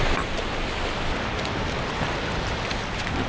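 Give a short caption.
Steady seaside noise of surf and wind.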